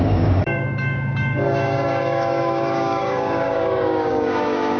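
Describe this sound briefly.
Freight train of tank cars rolling past with steady wheel-on-rail clatter. Its rear SD70ACe distributed-power locomotives go by with a low engine hum.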